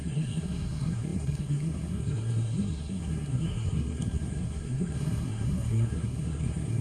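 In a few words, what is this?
boat motor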